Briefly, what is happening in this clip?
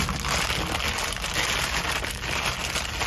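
A cardboard parts box being opened and handled, giving a few light knocks and scrapes.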